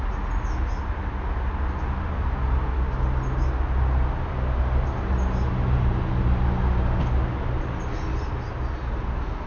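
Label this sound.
outdoor ambience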